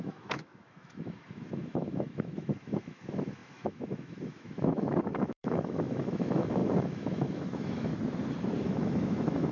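Strong storm wind buffeting the microphone, in uneven gusts at first, then blowing more steadily after a brief dropout about halfway through.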